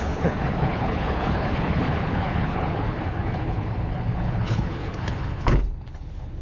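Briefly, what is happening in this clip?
Semi truck's diesel engine running with a steady low rumble.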